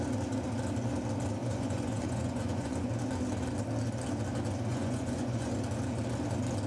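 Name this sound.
drag car engine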